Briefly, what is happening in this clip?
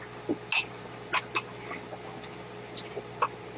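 Light clicks and taps of chopsticks and spoons against ceramic bowls during eating, irregular and scattered.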